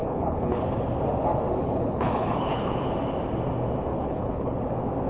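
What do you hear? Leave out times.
Indoor badminton play.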